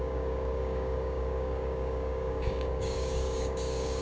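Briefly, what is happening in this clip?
Compressed-air paint spray gun spraying black paint onto steel wheels: an airy hiss that cuts out and comes back again and again as the trigger is released and pulled, over a steady hum.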